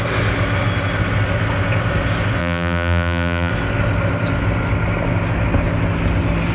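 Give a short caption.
Steady low hum of reef aquarium equipment, with pumps and wavemakers running and circulating the water.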